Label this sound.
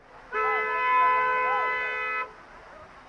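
horn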